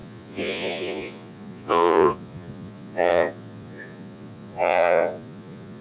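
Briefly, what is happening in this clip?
A man blowing out hard breaths in short bursts, about eight of them, a few very short and sharp, as he grips and starts swinging a 48 kg kettlebell: the breathing of bracing for a heavy lift.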